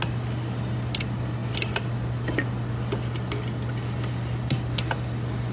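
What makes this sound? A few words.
lock parts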